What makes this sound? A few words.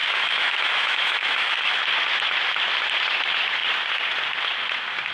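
audience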